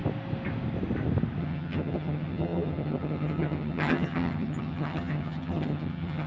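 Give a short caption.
Hydraulic excavator's diesel engine running under load as its scrap grapple grabs and swings tangled scrap steel and wire, with repeated clanks, crunches and scraping of metal throughout.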